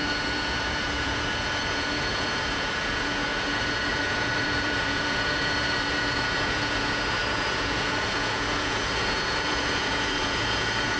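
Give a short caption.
Boeing 747-400F's four Pratt & Whitney PW4000 turbofans at low taxi power: a steady jet whine, several held tones over a rushing hiss. It grows gradually louder as the aircraft taxis closer.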